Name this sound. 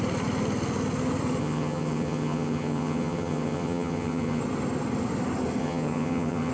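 engine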